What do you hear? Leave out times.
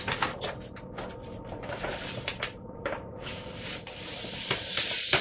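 Pen writing on paper: short, irregular scratching strokes.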